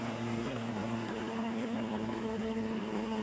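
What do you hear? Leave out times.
R/C Super Cub model airplane's motor and propeller running at a steady pitch, heard from a camera on board, with air rushing past.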